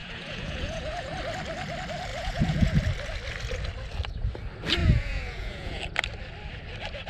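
A baitcasting rod and reel being worked with a topwater lure: a few sharp splashes on the surface about four to six seconds in, the loudest followed by a falling whir of the reel, over a steady outdoor hiss. A wavering tone sounds in the first few seconds.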